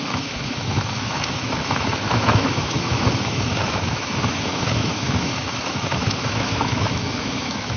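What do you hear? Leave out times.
Mountain bike riding fast down a dry dirt singletrack: knobby tyres rolling over loose dirt and dry leaves.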